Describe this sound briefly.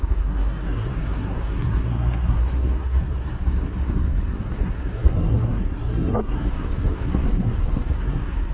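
Street riding ambience: wind on the microphone and road traffic.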